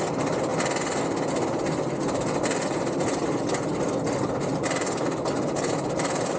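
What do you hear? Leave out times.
Roller coaster train climbing its lift hill.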